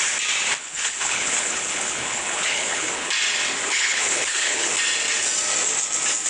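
Stick (arc) welding crackling and hissing steadily on the steel frame, with scattered metal knocks.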